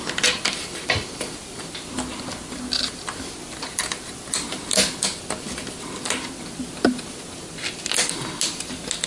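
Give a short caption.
Small 3D-printed plastic model parts being handled and pressed together by hand and with a small tool: irregular light clicks and taps, with a few sharper snaps.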